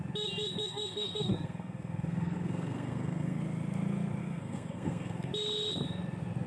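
Motorcycle engine running at low riding speed, with a horn sounding a rapid string of short beeps about half a second in and one brief toot near the end.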